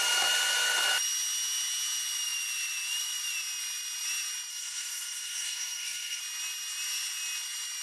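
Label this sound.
table saw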